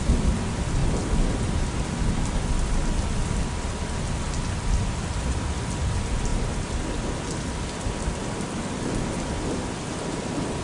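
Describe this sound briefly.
Rain falling with rolling thunder.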